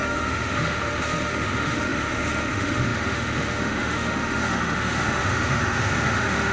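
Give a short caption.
Sonalika 745 tractor's diesel engine running steadily under load as it pulls an implement through a flooded, muddy field.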